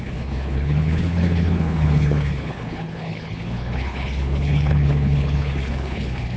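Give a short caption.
Vehicle engine running, heard from inside the cabin while driving through slush and mud; it revs up and eases off several times. Scattered knocks from bumps along the way.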